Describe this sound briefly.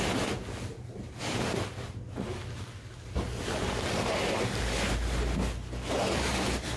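Cloth rustling and swishing again and again at an uneven pace as a feather pillow insert is pushed and worked into a fabric pillow cover.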